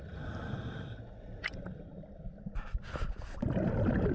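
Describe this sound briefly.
Scuba diver breathing through a regulator underwater: hissing inhalations alternating with rumbling bursts of exhaled bubbles, about five breaths.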